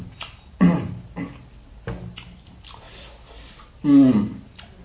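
Close-up eating sounds of a person eating prawns: wet mouth noises and short clicks, with three brief wordless vocal sounds that fall in pitch, near the start, about a second in and about four seconds in.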